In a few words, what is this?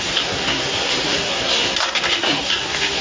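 cookware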